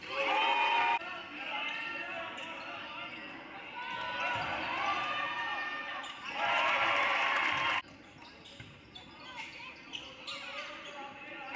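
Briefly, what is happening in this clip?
Basketball game sound in a gymnasium: the ball bouncing on the hardwood, short squeaks from sneakers, and the voices of players and spectators echoing in the hall. Several louder stretches start and stop abruptly.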